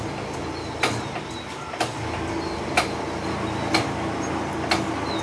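Metal lathe turning a large workpiece in its chuck: a steady motor and gear hum with a sharp tick about once a second.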